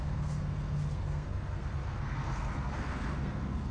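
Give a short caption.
A heavy vehicle's engine running steadily at low revs.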